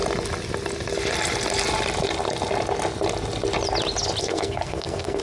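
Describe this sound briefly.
Lumps of fish-roe pakora batter dropped into hot mustard oil in an aluminium kadhai, the oil crackling and sizzling steadily around them as they fry.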